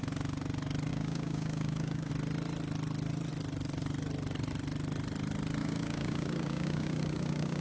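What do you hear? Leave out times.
Quad (ATV) engine running steadily at low speed while towing sleds through snow, a continuous drone with small shifts in pitch.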